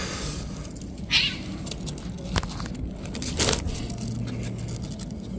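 Newborn kittens giving a few short, high-pitched mews, with brief rustling from a hand handling them on cardboard.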